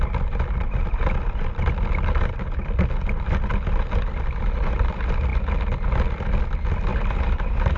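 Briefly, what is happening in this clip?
Radio-controlled car driving, heard from a camera mounted on the car: its motor runs steadily under constant rattling and knocking from the chassis.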